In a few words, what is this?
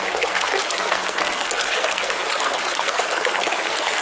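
running water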